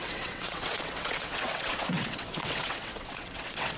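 Two people sitting down at a wooden table: wooden chairs scraping and knocking on the floor, with rustling clothes and a series of light knocks and handling noises.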